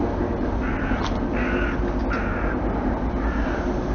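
Crow cawing, four harsh calls in a loose series, each about half a second long.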